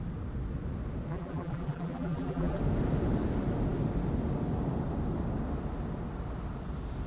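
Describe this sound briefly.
Sea surf churning and breaking over rocks: a steady rushing wash with a deep rumble beneath, swelling and easing several times.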